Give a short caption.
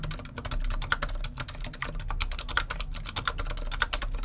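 Fast, continuous typing on a mechanical keyboard with stock Gateron Silent Brown switches in an aluminium housing: a modded MonstarGear XO V3 with a brass plate.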